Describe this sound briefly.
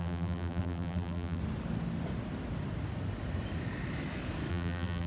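Airbus A320-216's CFM56 turbofan engines passing overhead at height: a steady low rumble.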